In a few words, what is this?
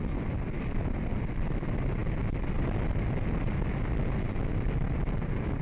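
RC plane motor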